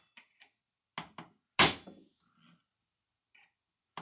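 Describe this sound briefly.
Hammer striking a steel chisel set against a biscuit joiner's blade nut to jar the nut loose. A string of separate taps.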